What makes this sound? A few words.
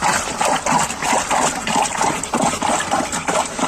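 dog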